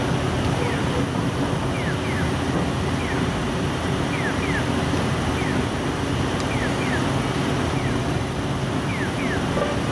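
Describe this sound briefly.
Street traffic noise at an intersection.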